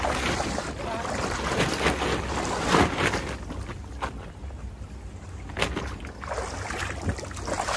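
Shallow stream running over stones, with irregular splashes and rustling as a nylon cast net full of fish is handled in the water; the loudest splash comes about two and a half seconds in.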